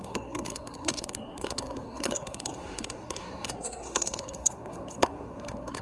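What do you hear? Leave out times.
Small garden songbirds calling around a seed feeder: many short, high chirps and repeated call notes, with scattered sharp taps and clicks, over a steady background hum.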